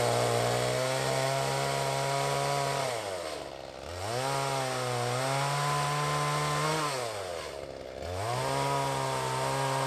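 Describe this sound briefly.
Ryobi chainsaw cutting fallen wood.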